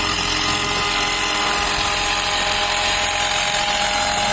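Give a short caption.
Battery-electric 800-size scale RC helicopter hovering low: a steady whine of the electric motor and spinning rotors over a constant rush of rotor noise, holding an even pitch throughout.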